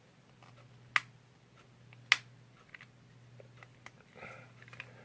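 Plastic child-resistant press-and-turn cap on a small tincture bottle clicking as it is pressed and twisted without coming open: two sharp clicks about a second apart, then a few faint ticks.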